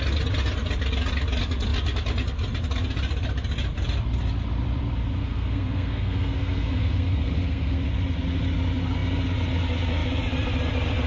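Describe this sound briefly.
Classic car engines rumbling deep and steady as the cars drive slowly past at close range.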